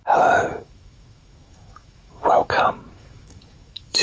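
A man's soft, breathy whispering in three short bursts: one near the start and two close together about halfway through.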